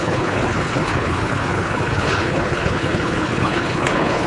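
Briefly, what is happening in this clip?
Steady low rumble of background noise with no clear breaks.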